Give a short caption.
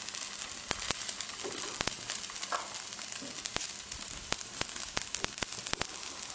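Fried rice and a raw egg sizzling in a hot nonstick wok, stirred and tossed with a slotted spatula that scrapes and taps against the pan.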